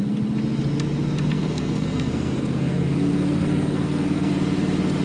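GM 6.5 L turbo diesel V8 pulling under load as boost builds, heard from inside the cab through a straight-piped exhaust with no muffler. It gets louder just after the start as the throttle opens, then holds and climbs a little in pitch as the truck accelerates.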